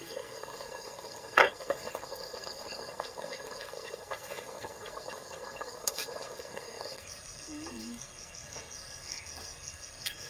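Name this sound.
rooster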